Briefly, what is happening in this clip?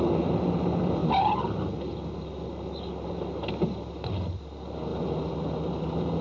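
Motor cars in town traffic: engines running and revving, their pitch stepping up and down as they speed up and slow, with a few short sharp sounds in between.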